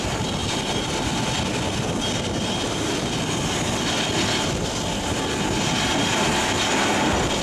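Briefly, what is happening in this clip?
Morbark HT1684 Predator tracked slow-speed shredder running under load, its 500 hp engine droning steadily while the rotor grinds through waste wood fed in by an excavator grapple.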